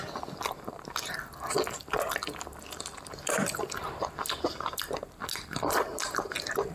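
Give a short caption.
Close-miked mouth sounds of someone eating curry and rice by hand: chewing with many irregular sharp clicks and wet bursts.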